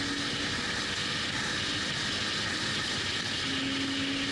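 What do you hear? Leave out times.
Car driven at speed around a race track: steady engine and wind noise.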